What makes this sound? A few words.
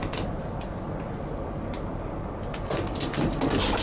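kitten climbing curtain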